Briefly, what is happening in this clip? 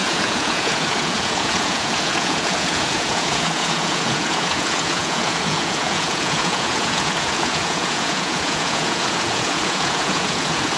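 Shallow mountain creek rushing and splashing over rocks, a steady, even rushing of water.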